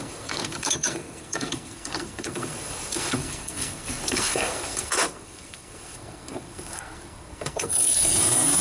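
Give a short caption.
Metal clicks and knocks of a chuck key tightening a four-jaw lathe chuck.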